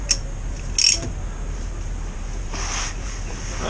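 Ratchet with a 17 mm socket working on an oil drain plug: a single sharp click, then a short, louder rasp about a second in, and a softer scrape near the end.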